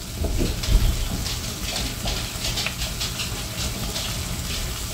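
Pot of water boiling, a faint steady bubbling with small scattered ticks, and a light knock about a second in.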